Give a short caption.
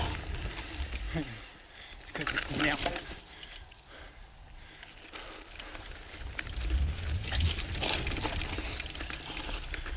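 Mountain bike ridden over a dirt forest trail: tyre rumble with wind buffeting the microphone and frequent rattles and knocks from the bike over the bumps.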